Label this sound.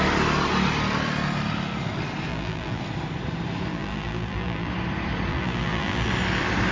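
jet airliner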